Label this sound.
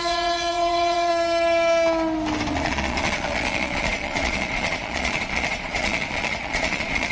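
train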